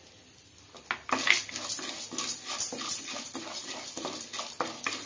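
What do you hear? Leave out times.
Chana dal grains pouring into a kadai of hot oil.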